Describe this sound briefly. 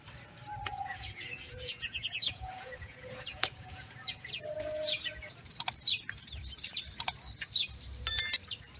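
Amaranth leaves and stems rustling and clicking as they are picked by hand and dropped into a plastic basin, with birds chirping.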